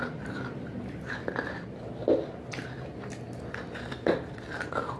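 Close-up crunching as pieces of wet, soaked terracotta clay pot are bitten and chewed: a run of sharp, irregular crunches, the loudest about two seconds in and about four seconds in.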